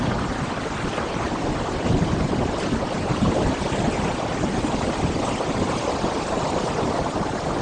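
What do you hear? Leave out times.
Sea waves breaking and washing over a rocky shore.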